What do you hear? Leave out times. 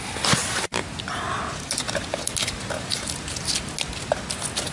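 Red chillies and garlic cloves dropped by hand into a wooden mortar: scattered faint light taps and clicks.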